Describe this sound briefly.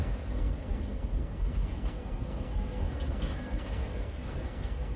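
Freight train rolling past close by: steel wheels of tank cars and covered hoppers clacking over the rail with a steady, heavy low rumble and sharp clicks now and then.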